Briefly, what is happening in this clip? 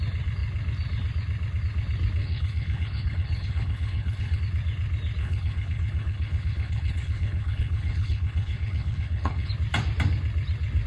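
Utility vehicle's engine idling with a steady low rumble. A few sharp knocks sound now and then as old hay is forked into the metal dump cart hitched behind it.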